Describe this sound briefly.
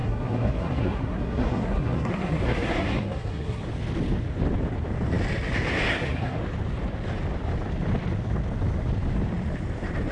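Wind buffeting a GoPro Hero7's microphone during a fast snowboard run, with the board's edge hissing and scraping over packed snow in short swells during turns, several times.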